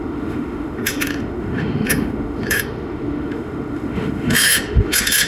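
Small steel parts of a Winchester Model 12 shotgun receiver clicking and scraping as the cartridge cutoff is worked into its recess to seat it flush. There are a few light, separate clicks, then a short metal scrape and rattle about four and a half seconds in, followed by several quick clicks.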